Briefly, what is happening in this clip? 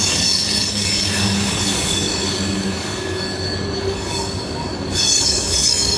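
Long CSX mixed freight train rolling past, its steel wheels on the rails making a steady rumble. High-pitched wheel squeal comes and goes in several bouts.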